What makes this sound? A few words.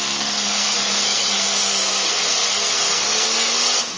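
tractor engine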